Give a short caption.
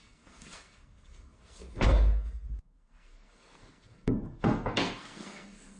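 A small VW hatchback's car door: a few clunks and knocks.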